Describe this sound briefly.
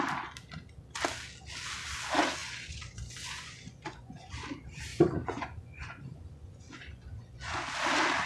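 Soapy sponges being squeezed by hand in a basin of creamy pine-cleaner suds.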